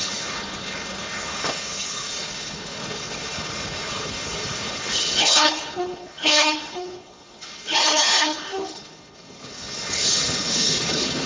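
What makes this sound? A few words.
diesel locomotive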